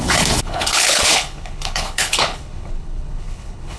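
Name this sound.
plastic bag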